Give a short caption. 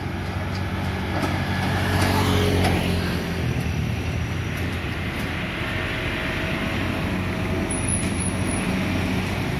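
Road traffic.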